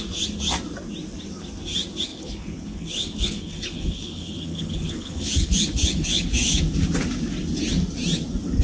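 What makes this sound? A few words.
bird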